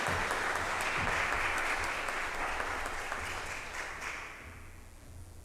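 Congregation applauding, the clapping dying away about four and a half seconds in and leaving a low steady hum.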